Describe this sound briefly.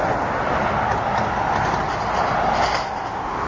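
Jet airliner engines at taxi power: a steady jet whine over a rumble, swelling and fading as the aircraft rolls past.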